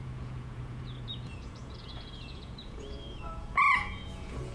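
Wild birds calling: faint high chirps in the first half, then one loud, short call about four seconds in.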